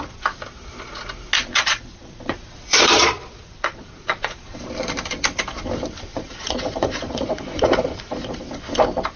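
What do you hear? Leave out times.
Screwdriver and hands working on a McCulloch Mini Mac 30 chainsaw's plastic housing: scattered small clicks, scrapes and rattles as screws and parts are worked loose. A few sharper knocks stand out.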